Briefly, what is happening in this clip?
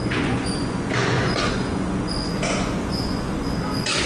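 A ladle stirring thick chicken sambal in a wok, knocking and scraping against the pan at irregular intervals, several times over.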